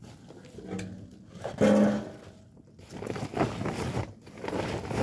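Plastic tarpaulins over a stack of firewood rustling and scraping as they are pulled about, in irregular spells, with one short louder sound about two seconds in.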